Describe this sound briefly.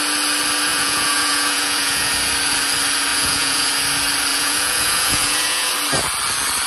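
Angle grinder with a thin cut-off wheel running and cutting through a steel rod, a steady motor whine over the harsh noise of the disc on metal.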